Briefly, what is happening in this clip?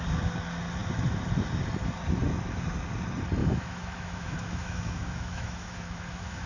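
Kubota tractor's diesel engine running steadily under load while its rear rotary tiller churns dry soil.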